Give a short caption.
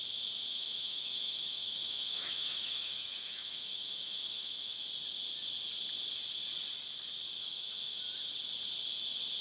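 Cicadas buzzing in a steady, noisy chorus.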